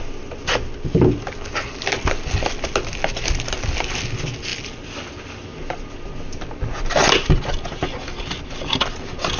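Plastic wrap being torn and crinkled off a cardboard trading-card blaster box, with irregular crackling throughout and a louder burst of it about six and a half seconds in, then the cardboard box being handled and its top flap opened near the end.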